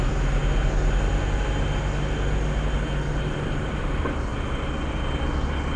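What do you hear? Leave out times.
Road traffic on a city street: buses and a truck running and passing, with a steady low engine hum throughout.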